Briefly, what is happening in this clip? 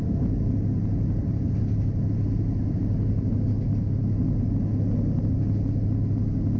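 Diesel locomotive running steadily along the track with a loud low drone and rumble.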